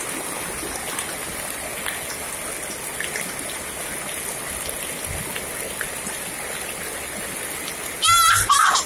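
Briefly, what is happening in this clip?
Steady rain falling on a paved yard: an even hiss with a few faint drip and splash ticks.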